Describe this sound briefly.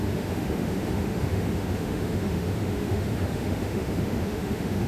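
Steady rush of a small waterfall cascading over rocks into a pool, a continuous even roar of falling water.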